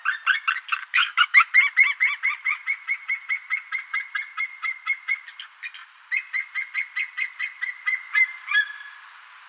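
White-tailed eagle calling: a fast series of short, high-pitched notes, about six a second, broken once by a brief pause about six seconds in and ending in a drawn-out note near nine seconds.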